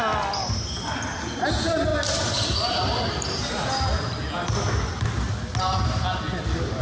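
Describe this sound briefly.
Basketball game in a gym.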